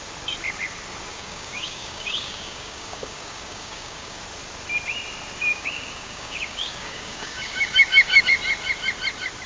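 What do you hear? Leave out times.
Songbirds chirping and singing in scattered short phrases over a steady hiss.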